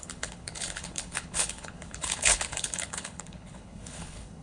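Plastic wrapper of a trading-card bonus pack crinkling and being torn open: a quick run of crackles, the loudest about two and a half seconds in, and a short rip near the end.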